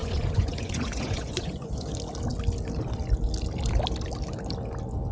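Seawater pouring and trickling off a waterlogged wooden guitar as it is lifted out of the sea, over a low rumble.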